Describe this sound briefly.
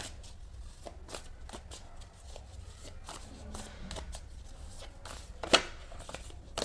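Tarot cards being shuffled by hand.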